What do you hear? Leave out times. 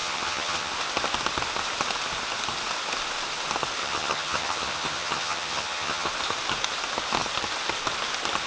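Heavy rain falling steadily, pattering on surfaces.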